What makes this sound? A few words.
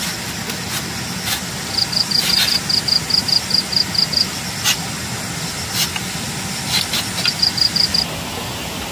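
insect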